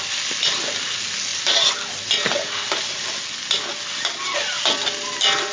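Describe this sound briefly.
Chopped onion frying in hot oil in a wok: a loud, steady sizzle that slowly dies down as the onion gives up its water.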